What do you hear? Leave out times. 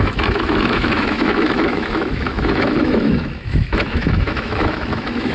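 Mountain bike riding fast down a dirt trail: constant wind buffeting the microphone, tyres rumbling over the dirt, and the bike rattling and knocking over bumps.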